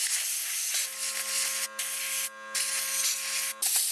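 Compressed air hissing from an air chuck as dust and grime are blown off a chainsaw, in a few long blasts with brief breaks between them. A steady humming tone runs under the hiss through the middle blasts and stops with it.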